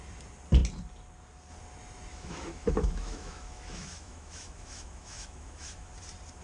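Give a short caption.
Handling noises as toilet cleaner is squeezed onto a sponge pad.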